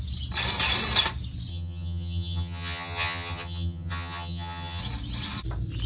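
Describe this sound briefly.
DeWalt 20V cordless grease gun running in short bursts as grease is pumped into the pivot fittings of a skid steer's attachment plate.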